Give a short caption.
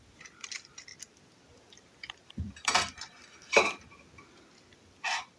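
Scattered light clicks and taps of small plastic parts as a toy steam locomotive is handled and taken apart.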